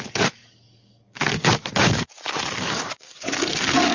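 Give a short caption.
A toilet flushing: a few short rushes of water.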